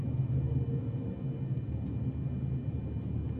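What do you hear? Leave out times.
Airliner cabin noise during taxi: the jet engines running at low taxi power as a steady low rumble.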